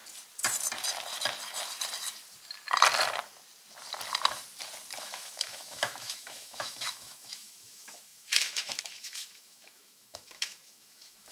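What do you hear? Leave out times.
A spatula scraping and stirring thick caramel and nuts in a small nonstick frying pan.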